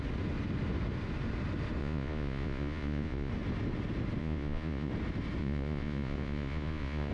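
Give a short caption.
Motorcycle cruising at a steady road speed: wind rushing over the microphone, with the Yamaha Ténéré 700's parallel-twin engine running underneath at an even pace.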